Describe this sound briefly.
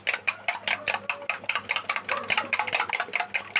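Two raw eggs being beaten by hand in a bowl.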